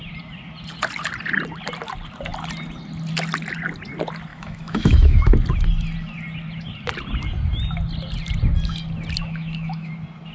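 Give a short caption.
Several birds singing and chirping throughout, with occasional low bumps and knocks from a plastic kayak and its paddle being handled.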